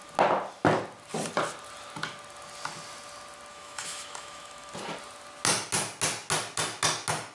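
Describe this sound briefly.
Scattered knocks and taps of a wood-and-fiberglass mold box being handled and worked apart on a workbench.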